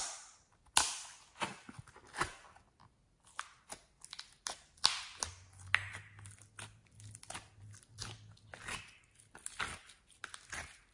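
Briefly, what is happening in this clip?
Floam (foam-bead slime) crackling and crunching as hands pull it out of a plastic case and squeeze it, in irregular clusters of sharp crackles.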